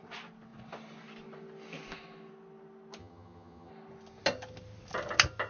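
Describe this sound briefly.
A few clicks.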